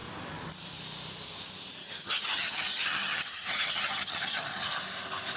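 Compressed air hissing from a handheld blow gun, blowing dust out of carved wood. The hiss starts suddenly about half a second in and grows louder about halfway through, then holds steady.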